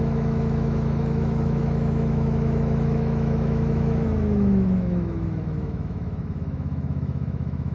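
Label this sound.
leaf vacuum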